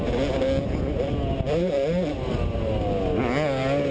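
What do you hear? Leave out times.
Dirt bike engine revving hard on a motocross track, its pitch climbing and dropping again and again through gear changes and throttle on and off, heard close up from a helmet-mounted camera.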